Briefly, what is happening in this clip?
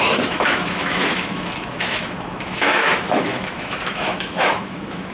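A small cardboard box being handled and pulled open, with scraping, rustling and scattered clicks and knocks.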